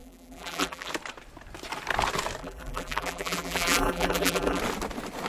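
A bag of oak charcoal being handled and opened, the charcoal pieces rattling and crunching against each other inside as the bag crinkles. The dense clatter builds about one and a half seconds in.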